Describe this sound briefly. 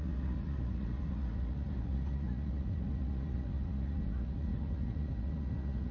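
Boeing 737-800's CFM56-7B jet engines heard from inside the cabin, spooling up to takeoff power.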